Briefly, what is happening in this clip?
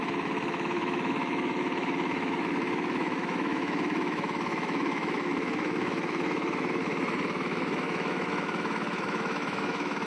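Walk-behind two-wheel power tiller's single-cylinder diesel engine running steadily under load while puddling a flooded paddy field.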